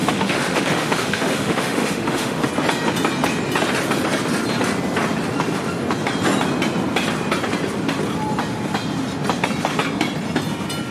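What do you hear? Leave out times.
Freight train tank cars and boxcars rolling past, steel wheels clicking and rattling over the rail joints.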